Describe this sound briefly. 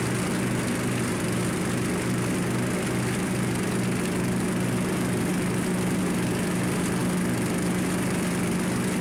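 Murray riding lawn tractor's engine and mower deck running steadily at speed while mowing up leaves into the rear bagger.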